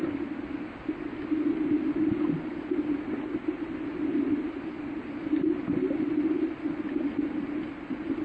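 Muffled underwater noise picked up by a camera in its underwater housing: a steady low hum with scattered clicks and knocks.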